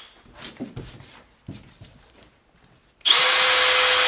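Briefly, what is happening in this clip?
Cordless drill spinning a rubber eraser wheel against the truck's door paint, stripping leftover badge adhesive.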